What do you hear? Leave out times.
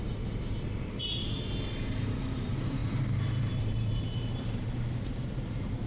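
Traffic heard from inside a car moving slowly through congestion: a steady low engine and road rumble, with many short car-horn toots from the surrounding vehicles and a few sharp clicks.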